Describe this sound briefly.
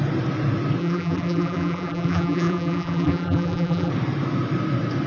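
Battered shrimp frying in hot oil.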